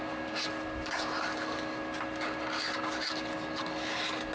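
Small plastic spoon scraping chocolate cookie dough out of a thin plastic mixing tray: faint, irregular scratchy strokes.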